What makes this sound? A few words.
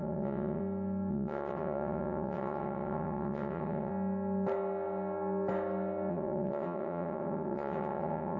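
church bell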